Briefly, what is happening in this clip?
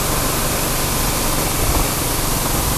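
BMW G 310 GS single-cylinder engine running steadily while riding on a gravel road, heard as a low rumble with a haze of tyre and wind noise over it.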